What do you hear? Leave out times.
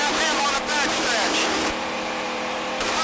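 V8 stock car engine heard from inside the cabin, running hard at a steady pitch as the car laps the oval.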